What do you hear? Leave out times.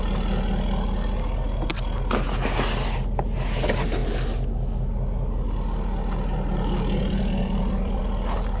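A vehicle driving, with a continuous engine and road rumble.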